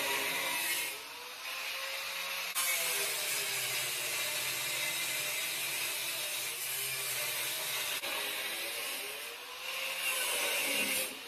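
Handheld angle grinder with a cut-off wheel cutting through the steel tubes of a 1987 Harley-Davidson Softail frame, its whine sagging and recovering in pitch as the disc bites into the metal and eases off. The cutting lets up briefly a couple of times and stops near the end.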